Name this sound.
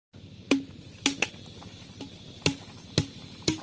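knocking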